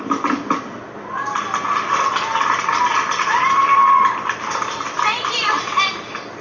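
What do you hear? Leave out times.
A step-dance routine played through a television speaker: a quick run of stomps and claps with voices.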